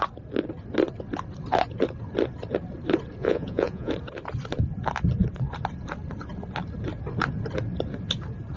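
Baked clay pot shards being bitten and chewed, with sharp, brittle crunches a couple of times a second that thin out around the middle.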